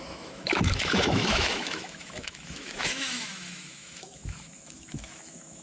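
Water splashing beside a boat in a loud burst of several strokes lasting about a second, then a sharp knock and a smaller splash. After that only faint rustling.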